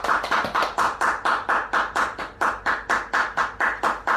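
Steady, evenly paced hand clapping, about five claps a second.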